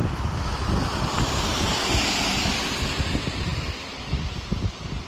Sound effects > Vehicles
Car going 11
car, drive, engine, outdoor, road, tampere